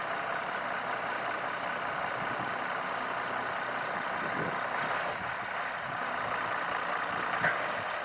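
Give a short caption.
John Deere 4555 tractor's 7.6-litre six-cylinder diesel engine running steadily, with a few brief sharper noises over it.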